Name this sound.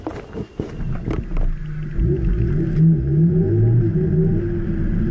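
car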